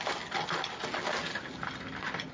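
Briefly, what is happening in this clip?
Packaging of a new weatherproof switch cover being opened by hand: plastic and cardboard crinkling, with irregular small clicks and crackles.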